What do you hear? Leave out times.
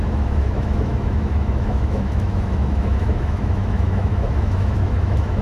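Cabin sound of a 2019 IC CE school bus with a Cummins ISB 6.7 inline-six diesel, cruising on the highway: a steady engine drone and hum under constant road noise, heard from the driver's seat.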